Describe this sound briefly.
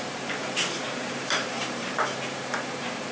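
Handling noise from a Browning Leverage .22 pellet air rifle with a hardwood stock being turned over in the hands.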